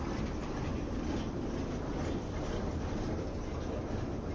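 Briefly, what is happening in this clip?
Heavy machinery running loudly and steadily: a deep rumble with a fast, dense rattling clatter.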